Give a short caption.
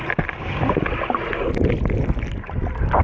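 Muffled water sloshing and splashing around a submerged action camera, with many short bubbly pops and knocks, as the camera moves under and back up through the surface of a swimming pool.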